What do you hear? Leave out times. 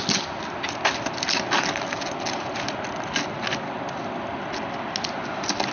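A dog digging at ice-crusted snow.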